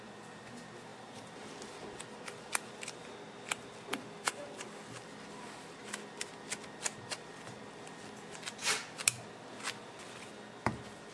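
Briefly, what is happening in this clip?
Gloved hands pressing and wrapping soft slabs of warm candy together on a work table: scattered sharp clicks and light taps.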